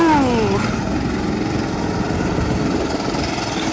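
Small go-kart engines running as karts drive past on the track, one engine's pitch falling in the first second as it goes by.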